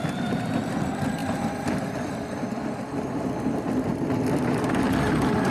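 The electric drive motors and gearboxes of a Peg Perego John Deere Gator ride-on, converted to 24 volts, whine up to full speed on a one-second ramp at 100% power, then hold a steady pitch over tyre noise on the pavement. It grows louder as the Gator passes close, about four and a half seconds in.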